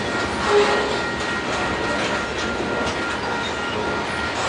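Loaded grain train of covered hopper cars rolling past: a steady rumble and clatter of steel wheels on rail, with one brief, louder clank about a second in. A faint steady high tone sits underneath.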